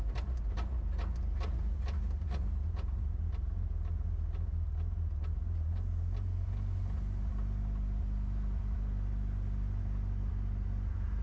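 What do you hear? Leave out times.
Cab of a 1993 Toyota pickup with a turbocharged 22RE four-cylinder running on newly installed injectors as it drives: a loud, steady low rumble.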